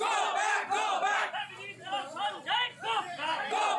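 A crowd of men shouting protest slogans together, the chant repeating in rhythmic phrases.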